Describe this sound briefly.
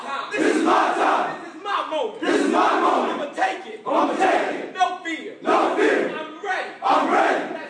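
A football team shouting a repeat-after-me chant: one man calls out a line and the players shout it back together, turn after turn in quick succession.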